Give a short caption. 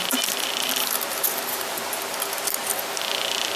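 Plastic blister pack of a laptop RAM module being pried open and handled.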